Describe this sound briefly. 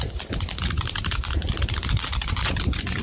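Ground fountain firework spraying sparks.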